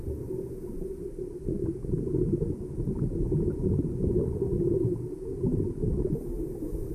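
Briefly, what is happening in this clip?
Underwater sound picked up through a camera's waterproof housing: a continuous muffled rumbling and gurgling of water, with no clear tone.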